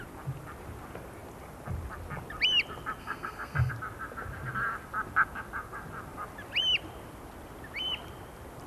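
Underwater sounds of a sea loch picked up by a hydrophone. A rapid run of pulses, about ten a second, lasts for about four seconds. Three short squeaks rise then fall in pitch, and there are a few dull low thumps over a steady hiss.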